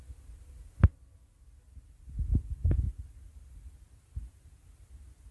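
A low rumble with several dull thumps: the loudest about half a second in, two more close together around the middle, and lighter ones near the start and near the end.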